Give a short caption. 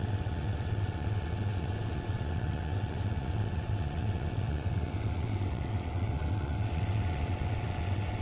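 John Deere tractor engine running steadily, driving a Loftness grain bag extractor that augers grain out of a silo bag up into a semi trailer.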